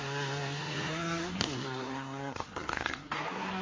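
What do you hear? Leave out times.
Rally car engines revving hard one car after another, climbing through the gears and dropping in pitch at each shift and as each car passes, with tyres squealing.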